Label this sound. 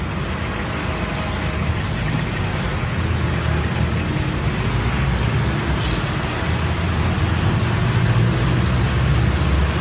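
background rumble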